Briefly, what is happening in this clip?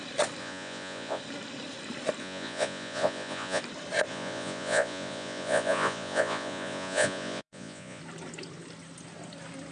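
Steady trickle of stream water, with a knife chopping on a wooden chopping block.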